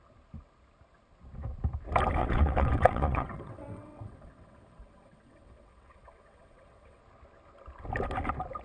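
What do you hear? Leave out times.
A scuba diver's regulator heard underwater through a breathing cycle.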